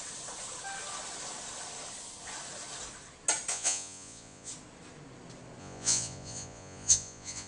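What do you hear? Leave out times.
Wire whisk beating sauce in a stainless steel saucepan, its wires clinking against the metal sides: scattered clinks.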